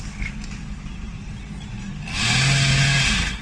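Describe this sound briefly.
Chainsaw running at full throttle with a steady high engine note.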